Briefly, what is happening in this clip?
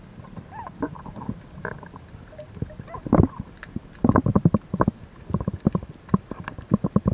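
Underwater sound on a freediving spearfishing dive over rocks.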